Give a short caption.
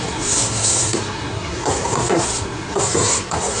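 Metal ladle scraping and clinking against the sides of a stainless steel pan while stirring milk being boiled down.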